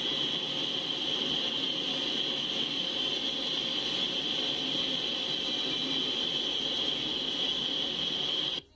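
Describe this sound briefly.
Loaded coal hopper cars of a freight train rolling past, a steady rush of wheel-on-rail noise with a constant high whine over it, heard through a live-stream trackside camera's microphone.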